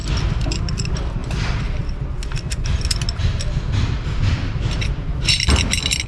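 Metal tools and wheel parts clinking and scraping during truck wheel-hub work, a string of sharp knocks and chinks over a steady low rumble. About five and a half seconds in comes a louder burst of ringing metal clatter.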